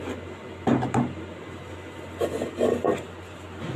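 Round metal cake tin knocked and tapped against a wooden board to turn out a baked sponge cake: a few sharp knocks, the loudest pair about half a second in and another cluster around two and a half seconds in, with some rubbing of metal on wood.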